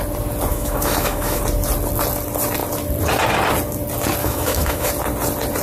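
Silicone spatula stirring and scraping a thick, thickening khoya mixture of milk and dry milk around a nonstick pan: faint soft scrapes and small wet clicks, with a louder scrape a little past halfway. A faint steady hum runs underneath.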